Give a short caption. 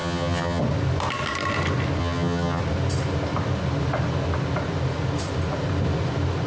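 Handfuls of soaked rice being squeezed out and put into a mixer-grinder jar.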